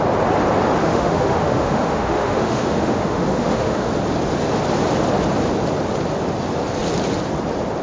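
Wind rushing over an outdoor microphone: a steady noise that swells and eases a little, with a brief hiss about two and a half seconds in and again near the end.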